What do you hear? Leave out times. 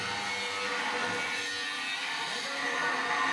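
A power tool running steadily during steel-frame construction work.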